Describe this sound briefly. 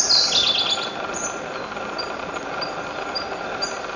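Woodland songbirds singing and calling.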